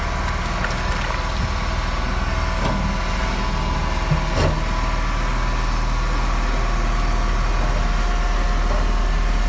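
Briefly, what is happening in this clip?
Hydraulic excavator's diesel engine running steadily during wall demolition.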